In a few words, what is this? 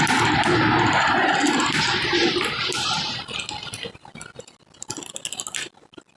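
bird feeder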